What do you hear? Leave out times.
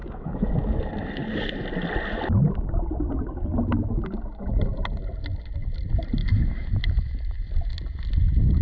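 Water rushing and gurgling around a camera moving in and out of the sea, heard muffled underwater.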